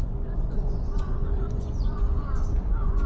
hama-rikyu gardens, tokyo - gardens sonority
Tokyo, Japan, 14 November 2013, ~14:00